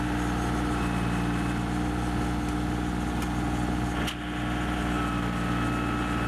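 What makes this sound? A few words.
tractor engine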